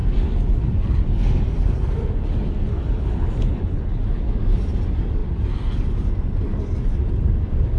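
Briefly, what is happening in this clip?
Double-stack intermodal container freight train rolling past, a steady rumble of steel wheels on rail.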